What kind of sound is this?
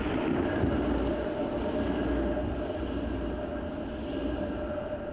Sound effects > Vehicles
Tram00075360TramPassingBy
city, field-recording, tram, tramway, transportation, vehicle, winter